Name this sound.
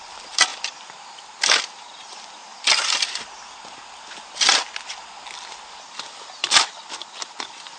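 shovel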